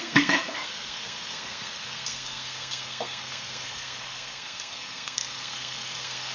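A few quick metal clinks of kitchen utensils against a stainless steel mixing bowl, then a steady faint hiss with a low hum and a few light ticks.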